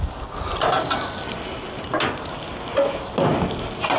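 Metal clinks and clacks from a spatula working on a gas grill's grate and side shelf, about five sharp knocks in all, the loudest near the end as the grill lid is shut.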